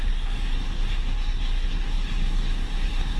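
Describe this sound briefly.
Deutz DX 4.70 tractor's air-cooled diesel engine running steadily while driving, heard loud from inside the cab.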